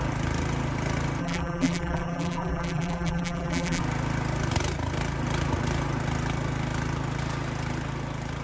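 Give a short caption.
Toro Snowmaster 724 QXE snowblower's single-cylinder four-stroke engine started for the first time.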